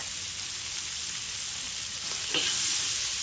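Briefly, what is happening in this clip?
Chopped garlic sizzling in hot oil in a steel wok, with a metal spatula scraping and clacking against the pan.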